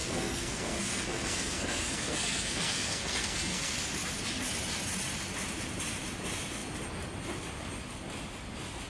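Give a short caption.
Freight cars rolling past on steel wheels.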